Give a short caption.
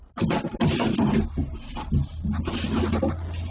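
Dog on a wooden porch: scattered light clicks and taps.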